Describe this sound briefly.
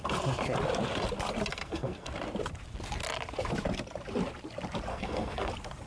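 Irregular light knocks, clicks and rustles of fishing tackle being handled on a boat: a clip and lead weight being fastened to a foam float and the trotline paid out.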